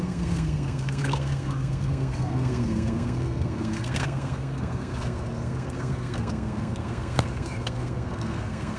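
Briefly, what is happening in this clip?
Motorboat engine idling: a steady low rumble whose pitch wavers and shifts a few times.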